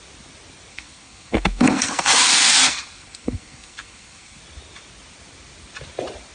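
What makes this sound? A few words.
door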